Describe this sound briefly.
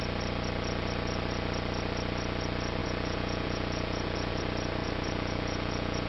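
A steady hum with a buzz over it, many held tones that never change.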